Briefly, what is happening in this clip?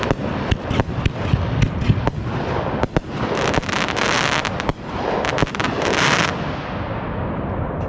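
Fireworks going off.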